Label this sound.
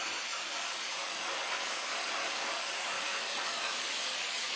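steam locomotive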